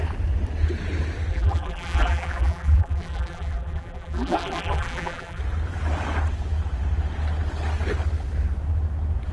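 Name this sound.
ocean waves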